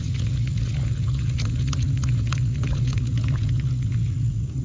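Electric trolling motor humming steadily, with a flurry of small clicks and taps in the first few seconds.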